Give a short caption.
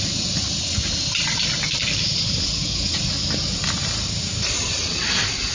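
Aerosol spray can hissing in repeated bursts as it is sprayed onto a motorbike.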